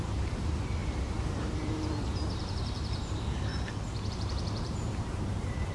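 Steady low outdoor rumble with small birds calling over it: scattered short chirps and two rapid, high trills near the middle, each lasting well under a second.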